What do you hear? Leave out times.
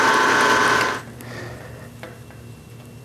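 PM-940M vertical milling machine running.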